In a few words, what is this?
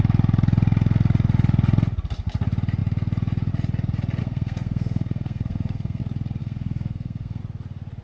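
engine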